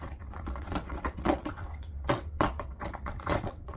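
Quick, irregular clicks and clatter of small hard plastic makeup containers being rummaged through and picked up, over a low steady hum.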